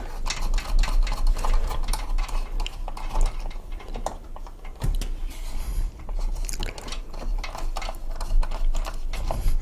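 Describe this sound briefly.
Hands working the AIO pump block and its mounting hardware onto the CPU inside a PC case: an irregular run of small plastic and metal clicks, taps and scrapes, over a low steady hum.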